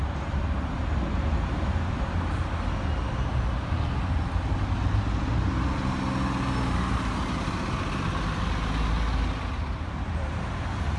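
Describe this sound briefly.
City transit buses' engines running as the buses move and stand at a busway, a steady low engine sound.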